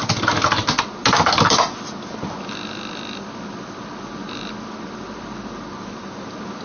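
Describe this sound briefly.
Typing on a PowerBook G4 laptop keyboard.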